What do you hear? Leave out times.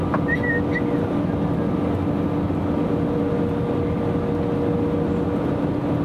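Steady cabin noise of a jet airliner descending on approach to land, heard from a window seat over the wing: turbofan engine and airflow noise with a steady hum.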